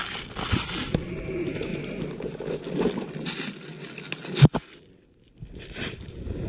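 Dry leaves rustling and crunching while airsoft gear is handled, with scattered clicks and one sharp knock about four seconds in.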